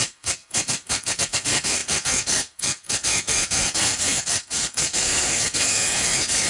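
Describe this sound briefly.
Electric drill/driver turning the 7/16-inch winding bolt of a Wayne Dalton TorqueMaster garage door spring counterclockwise, letting off the spring's tension as the dial winds back toward zero. The motor runs in short spurts.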